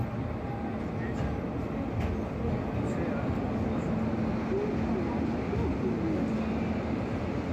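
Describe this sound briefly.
Express passenger train arriving, rolling along a station platform and heard close beside a coach: steady running rumble of the wheels and coach.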